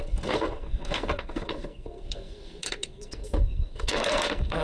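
Metal clinking and scraping as a coiled hinge spring is worked off a ProSlide XT sulky's hinge with a hand tool, with a dense rattle of clinks about four seconds in.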